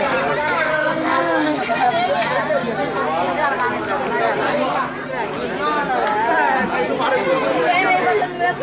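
Many people talking at once: a crowd's chatter of overlapping voices, with no single speaker standing out.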